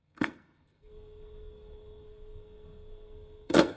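Rotary telephone: a click, then a steady dial tone for about two and a half seconds, cut off by a loud clack of the handset.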